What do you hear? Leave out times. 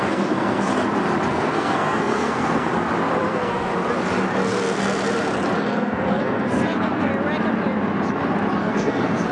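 Several stock race cars running laps of a short paved oval, a continuous loud engine drone from the pack.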